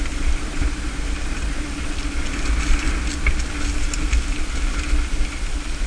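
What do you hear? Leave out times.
Mountain bike ridden along a leaf-covered dirt trail: a steady low rumble of tyres and wind on the camera microphone.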